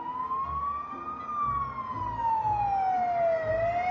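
Ambulance siren in a slow wail: the pitch rises, falls slowly, then starts rising again.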